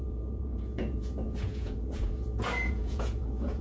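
Kitchen clatter: a few separate knocks and clinks of utensils and cookware, the loudest about two-thirds of the way in with a short metallic ring, over a low steady hum.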